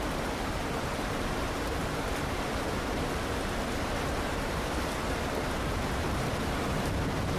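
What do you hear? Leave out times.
Steady heavy rain pouring.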